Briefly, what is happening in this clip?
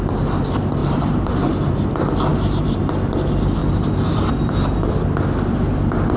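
Chalk writing on a blackboard: scratchy strokes with frequent small taps as the letters are formed, over a steady low hum.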